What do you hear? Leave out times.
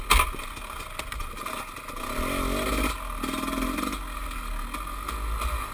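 Dirt bike engine on the throttle and off again along a rough trail, its note swelling and easing several times, with knocks and rattles from the bike over roots and ruts. A steady low rumble of wind sits under it on the bike-mounted camera's microphone.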